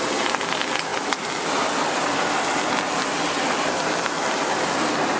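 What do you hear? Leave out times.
Steady hiss of a handheld butane torch flaming skewers on a hot griddle, mixed with the sizzle of the griddle, as one continuous, unbroken noise.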